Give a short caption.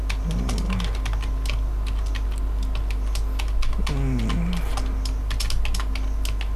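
Typing on a computer keyboard: quick, irregular key clicks as a line of code is entered, over a steady low electrical hum.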